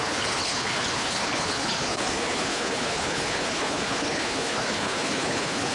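Steady, even outdoor background rush with no distinct events.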